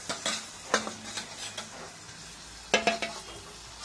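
Steel ladle stirring chicken curry in an aluminium pressure cooker, with several sharp ringing clinks of metal on the pot, the loudest about one second and about three seconds in, over the low hiss of the curry frying.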